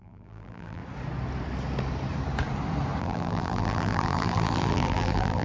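Steady road traffic noise, starting suddenly about half a second in and growing louder.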